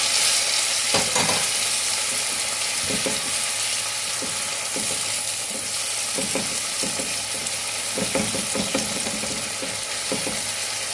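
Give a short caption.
Chopped onion and vegetables sautéing in oil in a nonstick frying pan, with a steady sizzle. A silicone spatula stirs and scrapes the pan at irregular intervals.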